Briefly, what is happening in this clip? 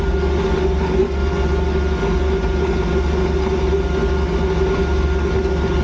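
Kubota B2320 compact tractor's three-cylinder diesel engine running steadily under load while it pulls a grading scraper through loose dirt.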